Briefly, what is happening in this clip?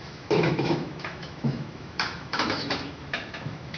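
Tableware handled during a meal: scattered clinks and knocks of plates, metal serving-dish lids and cutlery, about a dozen short sounds.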